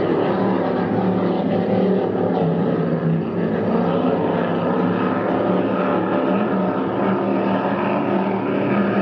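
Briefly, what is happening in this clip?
Offshore racing powerboat engines running at high speed: a loud, steady drone.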